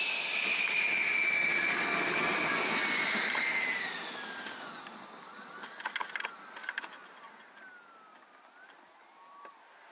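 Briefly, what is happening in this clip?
Electric ducted fan of a Viperjet RC model jet whining as the model taxis.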